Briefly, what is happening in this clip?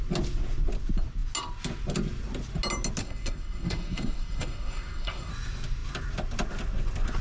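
Scattered metallic clinks and knocks of hand tools and parts being worked in a skid steer's engine bay, over a low rumble.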